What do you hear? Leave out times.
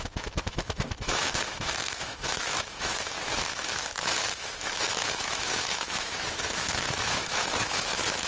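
A full bag of charcoal being handled, the lumps shifting and rubbing together inside the bag in a dense crackle of small clicks and rustles.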